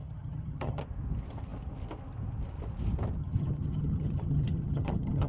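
Sharp plastic clicks and knocks from a plastic coolant jug and funnel fittings being handled while coolant is poured into a radiator filler neck, over a steady low rumble.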